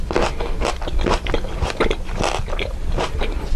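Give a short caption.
Close-miked eating and drinking mouth sounds: chewing, and sucking from the tips of large plastic syringes filled with a white filling, heard as many sharp, wet mouth clicks.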